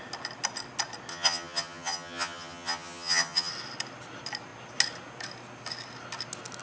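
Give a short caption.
Light, irregular metallic clicks and ticks from fitting and locking the handle into the base of an aluminum motorcycle lift jack.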